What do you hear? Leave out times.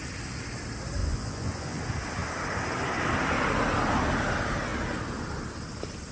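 Insects droning steadily and high-pitched over low wind rumble on the microphone.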